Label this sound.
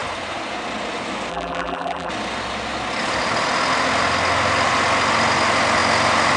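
diesel train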